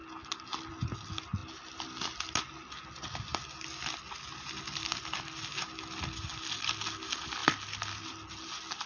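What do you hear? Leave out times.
Bubble wrap and plastic wrapping crinkling and crackling with many small sharp clicks as it is cut with scissors and pulled off a toy train engine and truck.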